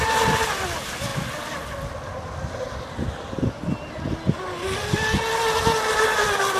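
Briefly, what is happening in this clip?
RC boat's Leopard 4074 2200KV brushless motor on a 4S LiPo, driving the prop through a flex shaft, whining under load. Its pitch rises and falls with the throttle as the boat speeds up, slows and turns, over a steady hiss.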